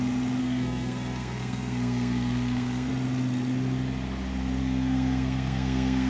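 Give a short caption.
Kubota KX016-4 mini excavator's diesel engine running steadily while the hydraulics work the arm and swing the upper structure.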